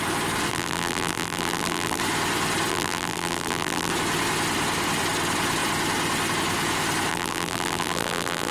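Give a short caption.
Small gasoline engine running steadily, belt-driving an air compressor pump that is pumping up the tank.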